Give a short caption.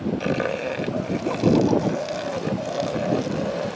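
Northern elephant seals calling.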